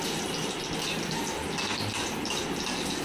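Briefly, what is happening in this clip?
Tempering of mustard seeds, curry leaves and green chillies frying in hot oil in a small pan: a steady sizzle with frequent small crackles and pops, and a metal spoon stirring against the pan.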